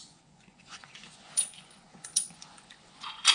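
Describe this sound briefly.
Light metallic clicks and clinks of an aluminium cam-bearing installer plug and threaded steel rod being turned and seated by hand in the cam bore of a bare cast-iron big-block.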